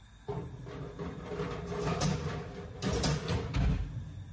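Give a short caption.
Chicken pieces being tipped from a plate into a heavy pot of meat stock.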